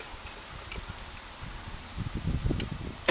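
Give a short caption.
Cast-metal halves of a Tuff Torq K66 transaxle case being handled and pressed together against a spring load inside.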